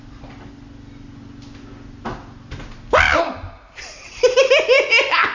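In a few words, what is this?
laughter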